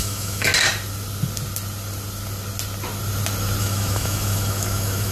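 Mustard and fennel seeds frying gently in sesame oil in a clay pot: a faint steady hiss with scattered small ticks of popping seeds. There is a sharp click and a short rustle about half a second in.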